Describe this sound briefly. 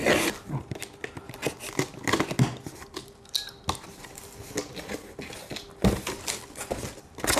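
Packing tape on a large cardboard box being cut and ripped open, in short bursts of slicing and tearing with a few sharp clicks and knocks on the cardboard.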